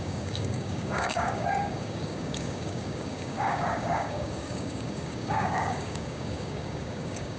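A few short cat vocalizations, about one, three and five seconds in, from stray cats eating dry food side by side, over faint steady background noise; the first is led by a sharp click.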